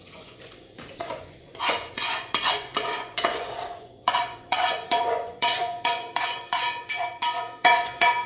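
Frying pan being scraped out and knocked as fried chiles are emptied into a blender jar: a few scraping strokes, then a run of sharp clinks about two a second, each leaving the pan ringing, the last near the end the loudest.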